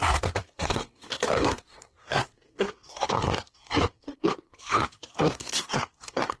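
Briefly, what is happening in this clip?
A person biting and chewing chunks of crushed ice close to a clip-on microphone.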